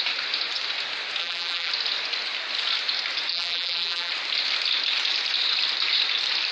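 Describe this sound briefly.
Tofu deep-frying in hot oil in a wok: a steady sizzle with dense fine crackling.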